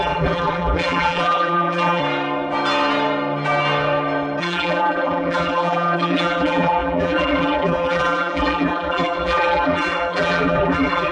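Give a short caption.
The old bells of Split Cathedral's bell tower, cast partly by De Poli and partly by Cukrov, ringing together in a full peal. Many strokes overlap irregularly over a long, steady ringing hum.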